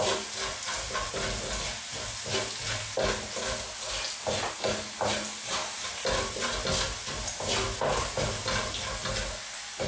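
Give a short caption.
Minced garlic sizzling in oil in a metal wok, with a wooden spatula scraping and knocking against the pan again and again as it is stirred. The garlic is being sautéed until golden brown.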